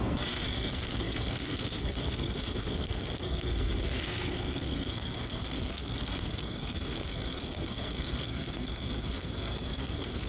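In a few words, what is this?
welding arc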